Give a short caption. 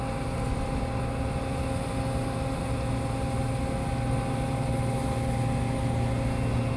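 Farm tractor's diesel engine idling steadily with an even hum.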